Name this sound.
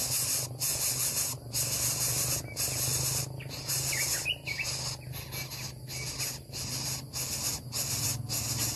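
bird chicks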